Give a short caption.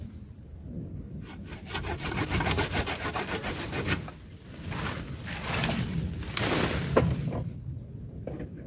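Hand pruning saw cutting a tree branch.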